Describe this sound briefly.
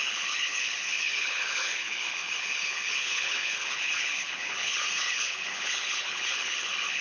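Metal fabrication shop noise.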